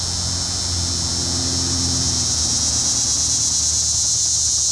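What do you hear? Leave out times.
Linne's cicada (Neotibicen linnei) singing.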